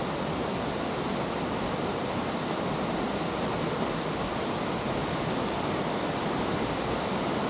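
Waterfall: falling water making a steady, even rush.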